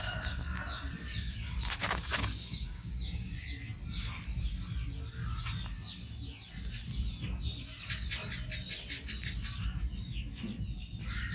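Small birds chirping: many short, quick high chirps, thickest through the middle, with a single knock about one and a half seconds in.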